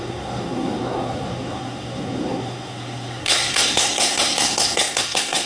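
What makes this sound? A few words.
paintball gun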